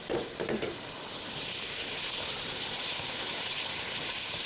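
Meat frying in a pan, a steady sizzle, with two short knocks within the first second.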